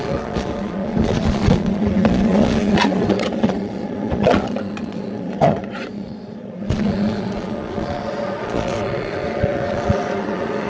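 A steady low electrical hum, with several sharp knocks and footsteps on wooden floorboards as someone walks about.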